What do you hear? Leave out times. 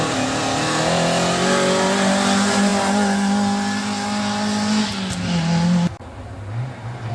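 Mk2 Ford Escort rally car's engine revving hard through the gears, the pitch climbing and dropping with each change.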